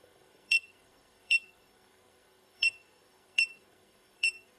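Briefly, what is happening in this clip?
GoPro Hero 3 Black action camera beeping as its buttons are pressed to step through the settings menu: eight short, high beeps at uneven intervals.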